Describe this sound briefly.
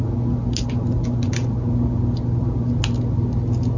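Small clear plastic zip bags of square resin diamond-painting drills crinkling and crackling as they are handled.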